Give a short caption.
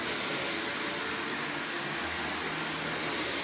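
Upright vacuum cleaner running steadily over carpet.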